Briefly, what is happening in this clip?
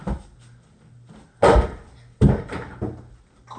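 A mini basketball knocking against an over-the-door backboard and door: a few softer thuds.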